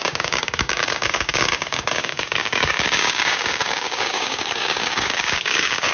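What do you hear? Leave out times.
A long string of firecrackers going off in a continuous rapid crackle of sharp bangs, with no pause.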